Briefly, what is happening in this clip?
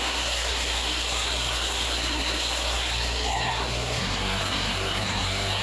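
Diesel tractor engines held at high throttle, straining under load as two hitched tractors pull against each other. Their note runs steady.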